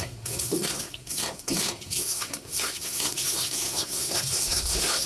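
A spatula stirring and scraping peanuts through thick jaggery syrup in a metal kadai, in short, irregular strokes against the pan. The peanuts are cooking in the melted jaggery for chikki, not yet ready to set.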